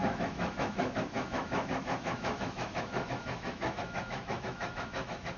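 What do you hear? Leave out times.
GWR tank steam locomotive pulling away.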